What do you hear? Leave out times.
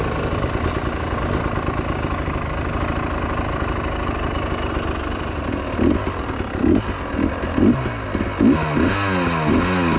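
Motorcycle engine running under way.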